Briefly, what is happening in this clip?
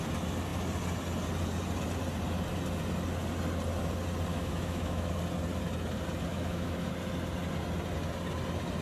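Kubota combine harvester's diesel engine running steadily, with a constant low hum and a steady machine whine over it.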